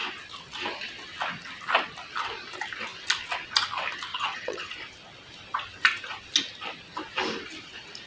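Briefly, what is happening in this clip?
A person chewing and lip-smacking while eating curry and rice by hand, picked up close. Irregular wet clicks and smacks.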